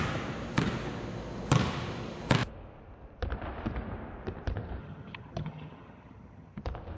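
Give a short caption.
Basketball dribbled on a hardwood gym floor: sharp, irregularly spaced bounces that ring in the hall.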